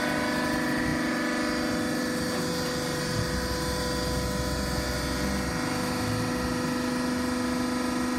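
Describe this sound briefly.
Horizontal baler's hydraulic power unit running: an electric motor and pump giving a steady hum with a few held tones.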